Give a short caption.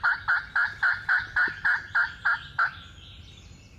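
Loud turkey yelping.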